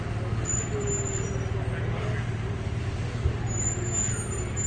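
Heavy truck engine running steadily with a low rumble as the tractor unit slowly hauls an oversize load on a multi-axle trailer, a faint whine dipping slightly in pitch about a second in.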